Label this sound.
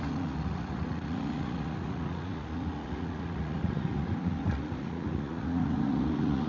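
construction machinery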